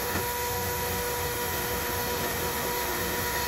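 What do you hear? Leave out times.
Bissell PowerForce upright vacuum cleaner running steadily while its hose cleans the carpet.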